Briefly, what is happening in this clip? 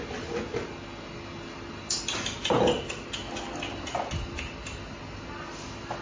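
Kitchenware being handled on a tabletop: a spoon, cups and a glass jar clinking and knocking.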